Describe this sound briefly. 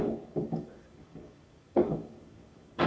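Distant New Year's fireworks.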